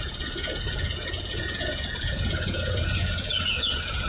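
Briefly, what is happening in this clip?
Steady low rumble with faint higher droning tones from a large container ship's machinery as it passes close alongside.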